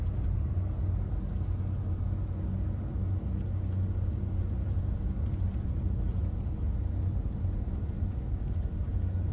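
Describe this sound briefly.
Mercedes-Benz Tourismo coach driving at steady road speed, heard from inside the passenger cabin: a constant low drone of engine and road noise.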